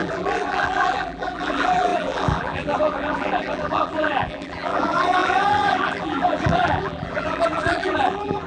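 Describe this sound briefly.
Players and onlookers at an amateur football match shouting and chattering, with a few sharp thuds of the ball being kicked.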